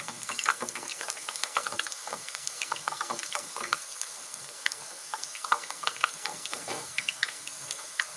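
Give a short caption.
Potato slices deep-frying in hot oil in a kadhai, sizzling steadily.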